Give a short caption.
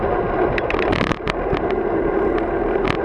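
Road bike rolling along an asphalt path, heard through a handlebar-mounted camera: a steady rush of tyre and riding noise, broken by frequent sharp clicks and knocks as the bike jolts over bumps in the pavement.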